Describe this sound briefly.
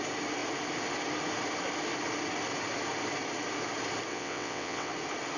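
Boeing 747-400's jet engines running at taxi power, heard inside the cabin over the wing: a steady rush of noise with a constant low hum.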